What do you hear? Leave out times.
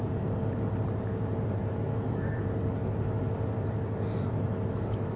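Fishing boat's engine idling, a steady low hum.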